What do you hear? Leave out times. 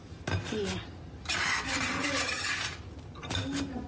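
Pastry brush rubbing and scraping over bread loaves and a metal baking tray. The scratchy strokes come in several spells.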